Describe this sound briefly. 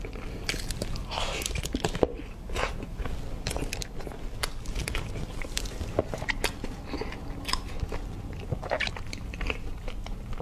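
Close-miked biting and chewing of egg tarts, the crisp pastry shells crunching and crackling in quick, irregular snaps, over a low steady hum.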